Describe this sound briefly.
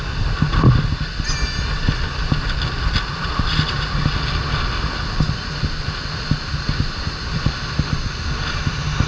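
Steady low rumble of wind on the microphone mixed with the roar of Horseshoe Falls.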